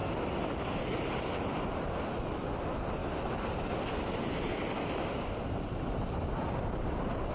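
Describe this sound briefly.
Sea surf breaking and washing in.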